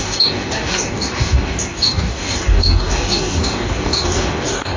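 Short high-pitched squeaks repeating irregularly, about one or two a second, over faint steady background noise, with a low thump about three seconds in.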